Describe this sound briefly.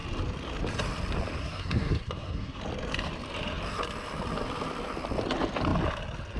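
Polygon Siskiu D5 full-suspension mountain bike descending a dirt trail: tyres rolling on dirt and the bike rattling over rough ground, with louder patches of knocking, and wind on the microphone throughout.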